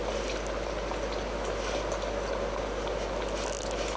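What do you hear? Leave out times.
Rain pattering as many scattered light ticks and taps over a steady hiss.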